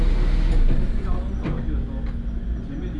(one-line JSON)
{"title": "濱海公路19號, Xiangshan Dist., Hsinchu City - Late at the convenience store square", "date": "2017-09-21 02:48:00", "description": "Late at the convenience store square, traffic sound, Binaural recordings, Sony PCM D100+ Soundman OKM II", "latitude": "24.82", "longitude": "120.92", "altitude": "4", "timezone": "Asia/Taipei"}